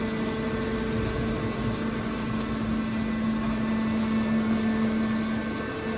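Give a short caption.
Hydraulic metal baler's power unit running steadily, a constant hum with a few steady tones.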